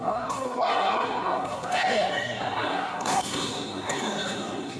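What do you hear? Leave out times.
Badminton rallies: racket strings hitting a shuttlecock in sharp cracks, echoing in a large hall, with players' voices and calls between the rallies.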